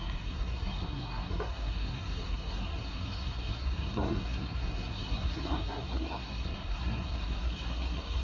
Central Area, Cluj-Napoca, Rumänien - Cluj, Piata Unini, construction of a scating rink
At the Piata Unini. The sound of the construction of a wooden platform for the winter scating rink reverbing on the big central square.
international city scapes - topographic field recordings and social ambiences